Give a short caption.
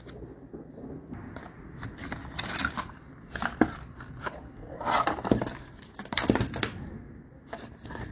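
Cardboard packaging being opened and handled: box flaps scraping and tearing, plastic bags crinkling, and scattered knocks as the parts are taken out.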